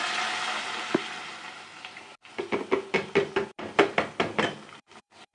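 Thick, cooled rice peech going into a pot of hot fried masala, with a hiss that fades over about two seconds. Then a run of about ten quick knocks, about four a second, as a utensil taps out the last of the thick peech into the pot.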